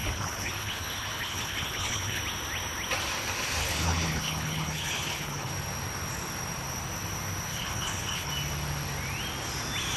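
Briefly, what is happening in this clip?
Outdoor ambience.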